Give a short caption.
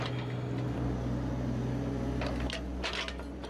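Bobcat E32 mini excavator digging: its diesel engine runs steadily under hydraulic load, its pitch shifting as the arm works. The bucket scrapes and knocks through soil and stones.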